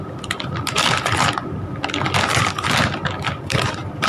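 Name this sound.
plastic bag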